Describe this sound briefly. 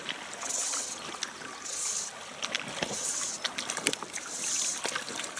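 River water running over a shallow riffle.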